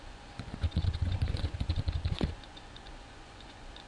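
Typing on a computer keyboard: a quick run of keystrokes for about two seconds that stops about halfway through.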